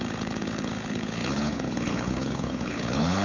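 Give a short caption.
Radio-controlled Extra 360 model aeroplane's engine running, its throttle repeatedly opened and closed so the pitch rises and falls again and again as the plane taxis on grass.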